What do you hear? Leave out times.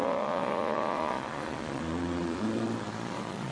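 Two sports cars accelerating hard away, one after the other. Each engine's note climbs steadily through the revs and drops briefly at each upshift.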